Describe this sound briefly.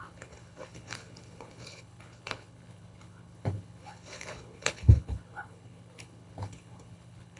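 Two-month-old kittens play-fighting on carpet: scattered soft taps and scuffs of paws.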